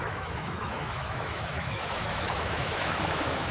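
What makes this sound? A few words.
waves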